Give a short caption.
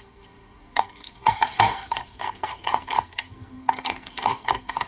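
Precision screwdriver undoing the small screws of a laptop's bottom cover: bursts of rapid clicking and light metallic clinks, one after another.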